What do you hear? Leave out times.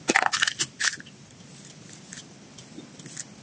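Dry hamster treats (carrot-cheese pieces and vegetable sticks) clicking and clattering against a spoon and plastic containers as they are handled. Scattered light clicks, with two busier stretches of rattling and scraping.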